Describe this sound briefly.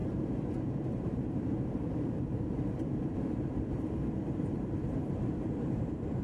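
Cabin noise of a jet airliner descending towards landing: the engines and rushing air make a steady, even low-pitched noise.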